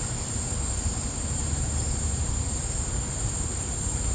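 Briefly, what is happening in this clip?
Nighttime cricket chorus, a steady high-pitched shrill with no break.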